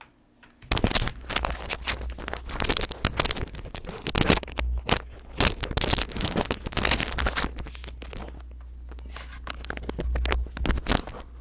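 Irregular scraping, rustling and crackling clicks, loud and closely packed, over a low steady hum; they start about half a second in and die away near the end.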